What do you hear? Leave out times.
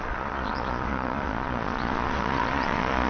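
Street ambience.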